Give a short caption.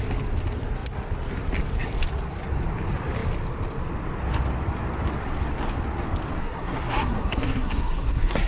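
Mountain bike riding down a dirt singletrack: a steady rumble of wind on the handlebar-mounted camera's microphone and tyres on dirt.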